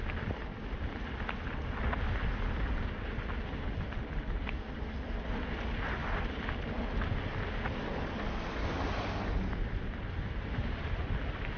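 Steady rolling rumble of a Kickbike Fat Max kick scooter running over packed snow, mixed with wind rushing on the microphone, and a few light clicks.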